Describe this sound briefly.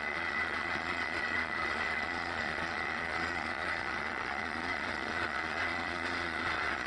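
A crop threshing machine running steadily, its drum and engine giving a constant loud drone with a steady high whine.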